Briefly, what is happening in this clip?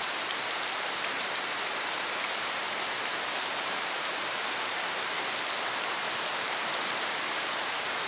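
Steady summer rain falling on wet pavement and puddles: an even hiss with many small ticks of single drops striking the surface.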